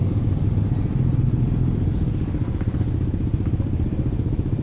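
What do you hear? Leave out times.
Low, steady drone of a motor vehicle engine running.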